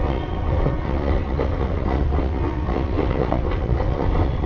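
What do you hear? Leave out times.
Amplified plant materials played by hand and heard through loudspeakers.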